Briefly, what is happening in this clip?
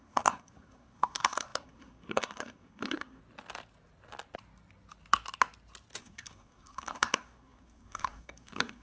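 Close-miked chewing of hard eating chalk in the mouth: sharp, irregular crunches coming in clusters, with quieter chewing between them.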